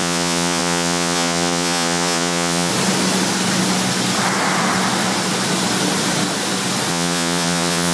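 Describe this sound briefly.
Rice-processing plant machinery running: a loud, steady rush of noise over a low hum.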